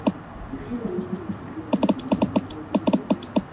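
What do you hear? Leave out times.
Smartphone touchscreen keyboard being typed on: quick runs of sharp key clicks in several bursts with short pauses between, as a text message is written.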